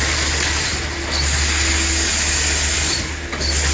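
Low, steady rumble of a concrete pump running while concrete is fed through its hose into foundation wall forms, with one sharp knock about half a second in.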